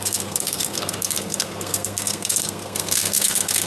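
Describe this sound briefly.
Wooden spoon scraping a thick chocolate and marshmallow mixture out of a glass bowl into a foil-lined tray.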